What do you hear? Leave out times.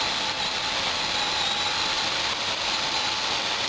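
Black & Decker CCS818 18-volt NiCd battery chainsaw cutting through a small log: a steady electric-motor whine with the chain running in the wood.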